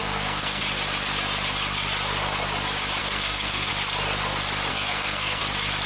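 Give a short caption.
The inflatable lifeboat's outboard engine running steadily at low speed.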